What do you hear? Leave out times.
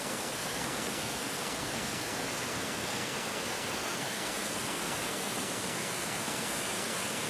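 Waterfall: the steady rush of falling water, an even, unbroken hiss.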